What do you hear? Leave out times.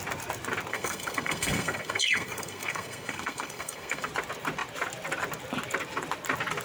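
Budgerigars pecking and cracking seed from a dish: a faint, quick patter of tiny clicks.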